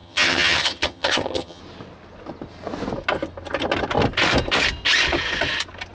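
Cordless impact wrench with a 9/32-inch socket hammering in several short bursts as it backs out the bolts holding a plastic centre console, with small metallic rattles between the bursts.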